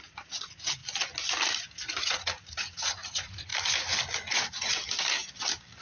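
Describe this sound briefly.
Paper and plastic packaging being handled.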